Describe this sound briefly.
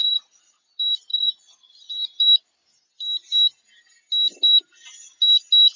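Drone remote controller sounding its low-battery return-to-home warning.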